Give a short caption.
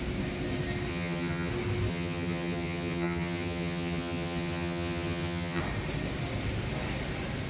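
Steady supermarket room noise.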